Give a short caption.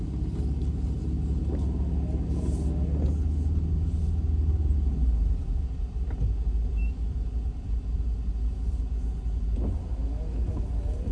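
A 1984 Volkswagen Westfalia camper van's rear-mounted engine running under load with a low rumble that swells and eases as the van manoeuvres on a muddy, slippery dirt road, struggling for grip while trying to turn around.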